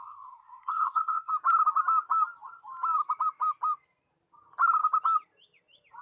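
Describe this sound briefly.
Zebra dove (perkutut) cooing.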